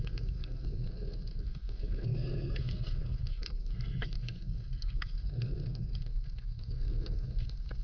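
Underwater sound heard through an action camera's housing: a steady low rumble of moving water that swells every few seconds, with scattered faint clicks.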